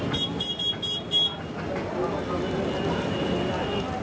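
Busy street ambience of voices and traffic, with a horn beeping four times in quick succession in the first second and a half.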